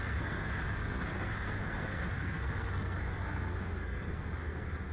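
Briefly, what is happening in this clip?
Loud onboard sound of an open-cockpit race car at speed on track: engine noise mixed with rushing wind, steady with slight rises and falls as it goes through corners.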